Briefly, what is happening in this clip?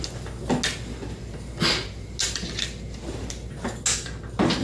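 Scattered clicks and knocks of small hard objects being handled and set down on a wooden desk, a smartphone and its stand among them, over a steady low hum.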